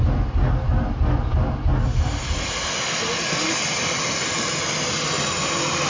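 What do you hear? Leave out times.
Small steam tank locomotive.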